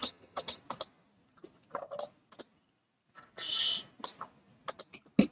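Computer keyboard being typed on in short irregular taps and clicks, about a dozen in all, with a brief rustle about three and a half seconds in.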